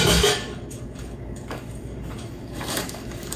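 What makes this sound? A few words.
dishes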